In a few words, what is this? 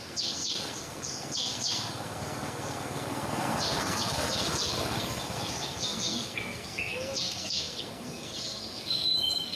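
bird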